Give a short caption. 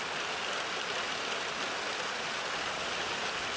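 Steady thunderstorm rain, an even hiss with no thunder.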